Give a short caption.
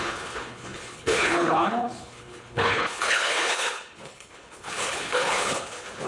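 Dishes and metal cookware clattering and clinking as they are handled and tossed into a trash bag, in an irregular run of knocks and clanks, some ringing briefly.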